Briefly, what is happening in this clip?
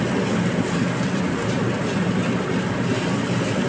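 Metal spatula scraping and clattering against a wok as fried rice is stir-fried, over a steady hiss of frying.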